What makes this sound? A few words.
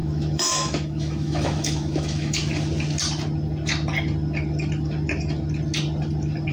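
spoon and bowl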